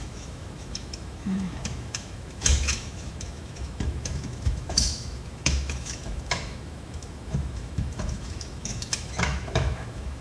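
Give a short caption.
Irregular sharp clicks, snips and snaps of hand tools, such as wire cutters, working at the wiring and parts of a CRT computer monitor being stripped for scrap, with a few louder snaps among them.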